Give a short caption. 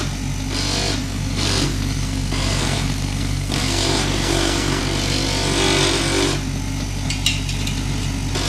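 Bench grinder running with a steady electric-motor hum while a small stone is pressed against its 1200-grit sanding disc, giving a hissing grind that starts and stops again and again as the stone is put to the disc and taken off.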